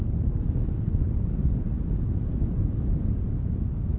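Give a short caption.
Car driving at speed, picked up by a microphone mounted outside on the car's body: a steady low rumble of wind buffeting and road noise.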